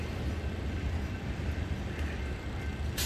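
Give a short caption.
Freight train rolling past, a steady low rumble of railcars.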